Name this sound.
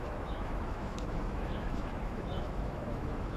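footsteps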